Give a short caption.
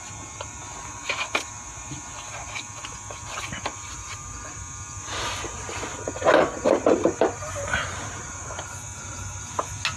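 Crickets chirping steadily in the background.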